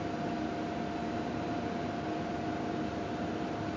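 Steady faint hiss of room tone with a thin, even hum running under it; no distinct events.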